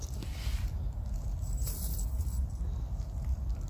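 Gusty wind buffeting the microphone: a low, unsteady rumble that rises and falls with the gusts.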